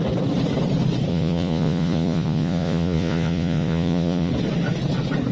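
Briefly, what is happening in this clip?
Kintetsu electric train passing.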